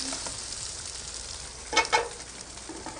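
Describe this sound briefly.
Duck carcass and vegetables sizzling in rendered duck fat in a pan on a gas grill, with small clicks of tongs turning them.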